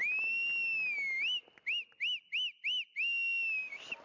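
Loud two-finger whistle blown close to a handheld microphone: a long high held note, then four short rising-and-falling whistles, then another long held note near the end.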